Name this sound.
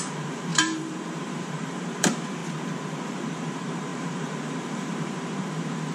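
brake line fitting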